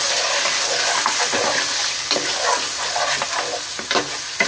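Beef chunks and yogurt frying in hot ghee in a nonstick kadhai, sizzling steadily while a spatula stirs and scrapes them round the pan, with scattered knocks of the spatula against the pan. This is the bhuna stage of frying the meat down with its masala.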